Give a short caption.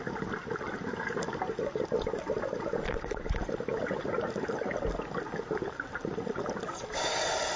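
A scuba diver breathing through a regulator underwater.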